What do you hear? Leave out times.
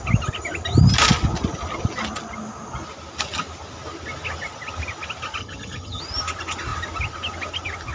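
A bulbul flapping and fluttering at a bamboo trap cage.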